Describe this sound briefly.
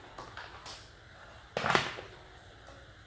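King crab leg shell cracking and snapping as it is broken apart by hand, in a few short, sharp crackles.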